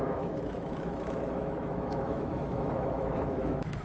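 Engines of a 2003 Luhrs 34 Convertible sportfishing boat running steadily at low speed, a continuous drone heard from aboard while maneuvering out of the marina.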